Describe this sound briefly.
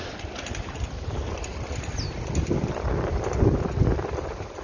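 Outdoor ambience while riding a bicycle: wind rumbling on the microphone and the bike rolling over the road.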